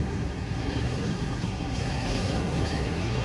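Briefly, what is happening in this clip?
Double-stack intermodal freight cars rolling past close by: a loud, steady rumble of steel wheels on rail.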